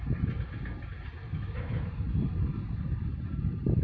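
Uneven, gusting low rumble of wind buffeting the microphone on an open quay, over a faint steady hum.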